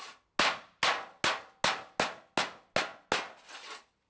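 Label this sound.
hammer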